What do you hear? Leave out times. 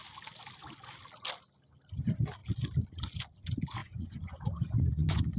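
Seawater sloshing and splashing against a small fishing boat.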